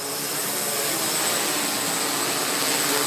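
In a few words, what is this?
drone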